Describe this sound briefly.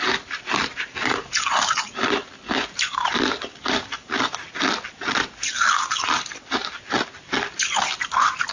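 A person biting and chewing red-coloured ice domes.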